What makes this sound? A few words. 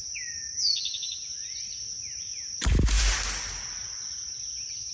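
gunshot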